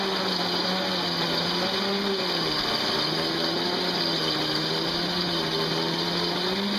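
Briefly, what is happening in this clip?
Electric bulldozer's motor running under load as it pushes a pile of dirt, a whining hum whose pitch wavers up and down with the strain.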